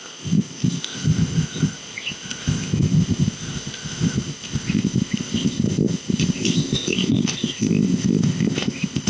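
Irregular low rumbling of wind buffeting the microphone by the water, with faint bird chirps in the background and a sharp click near the end.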